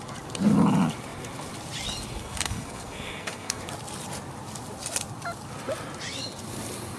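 Dachshund puppies tussling in grass: scattered small rustles and clicks and a few thin, high squeaks. A short, louder, low sound comes about half a second in.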